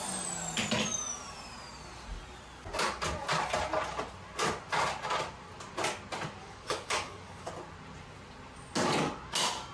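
A high whine falling in pitch at the start, then a scattered string of sharp clicks and knocks from a canister vacuum cleaner being handled, with two louder knocks near the end.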